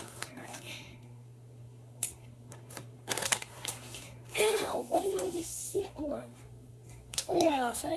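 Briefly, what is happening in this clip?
Crinkling and rustling of things being handled, with short tearing sounds of tape pulled from a roll for labelling belongings, as scattered small clicks and rustles.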